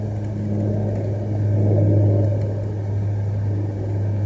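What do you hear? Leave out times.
A steady low rumble, with a few faint scrapes of a Bark River Bravo Crusader knife blade shaving thin curls off a dry stick.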